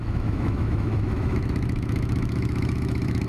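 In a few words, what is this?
motorcycle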